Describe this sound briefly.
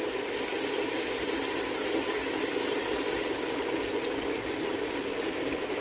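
Chicken pieces frying in a stainless steel pot with pomegranate molasses just poured over them, giving a steady sizzle and bubble.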